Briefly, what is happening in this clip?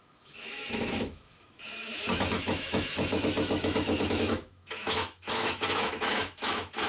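Cordless drill-driver driving screws into wood: a short run.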